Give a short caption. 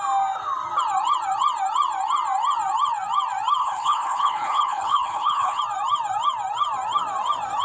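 Police vehicle sirens in a convoy.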